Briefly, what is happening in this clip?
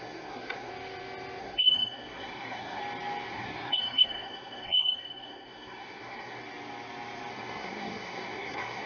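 A 2008 Haas SL-40T CNC lathe running under power: a steady mechanical hum with a few held tones.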